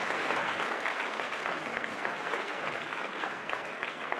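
Audience applauding: steady, dense clapping that eases off a little toward the end.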